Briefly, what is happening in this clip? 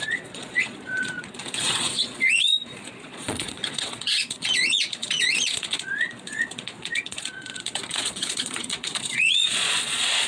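Crinkling and rustling of the clear plastic protective film on a washing machine's glass lid as it is handled. Birds chirp over it throughout, in short rising and looping calls.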